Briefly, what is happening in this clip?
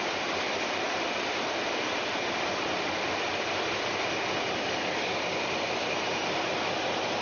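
Wärtsilä marine diesel engines running in a ship's engine room: a loud, steady machinery din with a fast, even pulse low down and a steady high whine on top.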